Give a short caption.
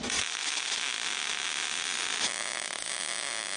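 MIG welding on steel exhaust tubing: a short crackling tack weld.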